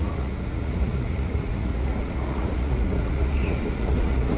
Rail tracks, Katowice, Poland - (822) Old train on clickety-clack tracks
Recording of a train from the inside with recorder placed on a shelf.
Recorded with UNI mics of Tascam DR100mk3
27 June 2021, 14:57